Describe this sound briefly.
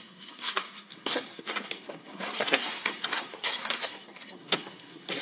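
Hand work on parts at a workbench: scattered clicks, taps and light knocks.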